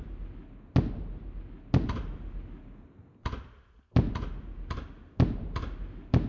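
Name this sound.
fireworks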